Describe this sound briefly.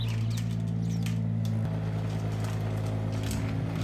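Steady tractor engine sound at a constant idle, laid over toy play, with bird chirps in the background and a few light clicks from the plastic toy being handled.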